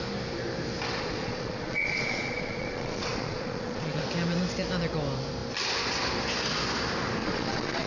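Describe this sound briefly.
Ice hockey game in an indoor rink: a steady hum of the arena with skates and sticks on the ice, a few sharp knocks of play against the boards, and faint voices of spectators.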